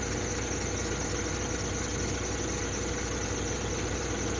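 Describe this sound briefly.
Renault hook-loader lorry's diesel engine running while its hydraulic hook-lift sets down a steel roll-on/off bin, with a steady whine over the engine.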